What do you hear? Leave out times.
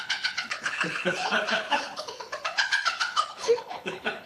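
People laughing hard in long runs of rapid, high-pitched peals.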